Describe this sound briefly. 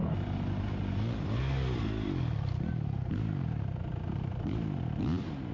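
Dirt bike engines running and revving, their pitch rising and falling several times.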